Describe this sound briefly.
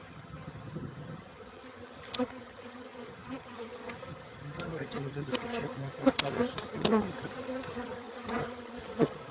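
Honeybees buzzing steadily around an open hive, with scattered sharp clicks and knocks throughout.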